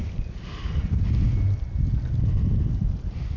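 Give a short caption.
Wind buffeting an action camera's microphone in uneven gusts of low rumble while the rider is towed over open water.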